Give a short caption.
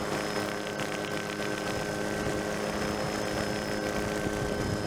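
Helicopter running steadily, heard from on board: an even drone with several steady hums and a high whine, unchanging throughout.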